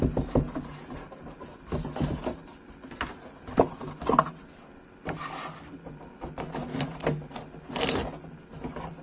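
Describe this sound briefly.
Handling noise from a box-in-box architectural scale model being lifted apart by hand: irregular taps, knocks and scrapes of the pieces.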